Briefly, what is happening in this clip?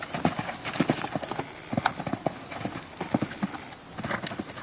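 Hoofbeats of a cantering horse on sand arena footing.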